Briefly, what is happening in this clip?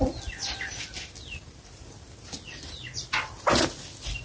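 Chickens clucking softly now and then while foraging, with scattered faint clicks and low rumbles.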